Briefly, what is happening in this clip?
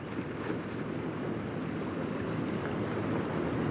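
Strong wind buffeting the microphone over choppy river water, with a steady low engine hum underneath.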